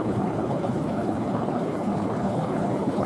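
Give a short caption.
EF81 electric locomotive with its train at a station platform.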